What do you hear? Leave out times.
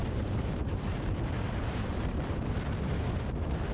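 Heavy wind buffeting the microphone while travelling at road speed, with a steady vehicle rumble underneath.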